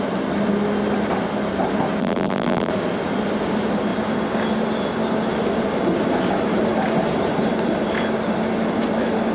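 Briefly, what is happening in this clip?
Electric tram pulling away from a stop and getting up to speed, heard inside the car.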